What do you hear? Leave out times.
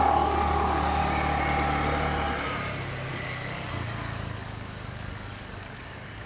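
A motor vehicle passing by.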